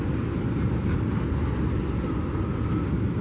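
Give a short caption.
Two Tasrail TR class diesel-electric locomotives pass close by with a steady low engine drone.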